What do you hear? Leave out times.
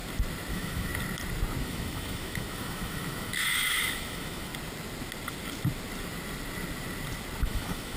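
Muffled underwater ambience picked up by a diver's camera.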